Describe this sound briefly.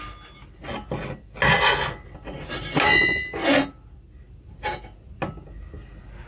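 A bare metal first aid tin being handled on a wooden tabletop: irregular scrapes and knocks of metal on wood.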